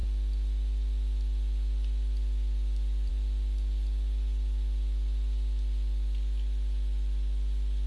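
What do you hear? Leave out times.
Steady low electrical mains hum.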